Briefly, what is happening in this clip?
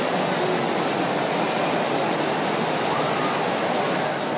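Steady background ambience of a large indoor shopping mall: an even, continuous hiss with faint distant voices now and then.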